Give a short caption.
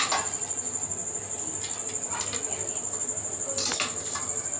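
Knocks and scrapes of drained, parboiled rice being put into an empty aluminium cooking pot.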